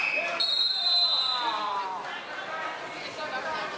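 Voices shouting in a gym. Over them come two steady whistle tones back to back: a high one ending about half a second in, then a higher one lasting about a second and a half.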